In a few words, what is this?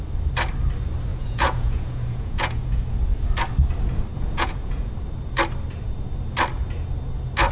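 clock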